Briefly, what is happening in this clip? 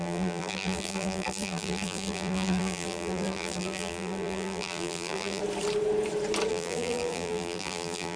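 Soapy water sloshing and splashing in a plastic bucket as antenna rods are washed by hand, with scattered sharp clicks as the metal rods knock together and against the bucket.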